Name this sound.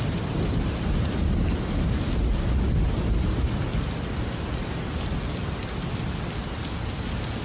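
thunderstorm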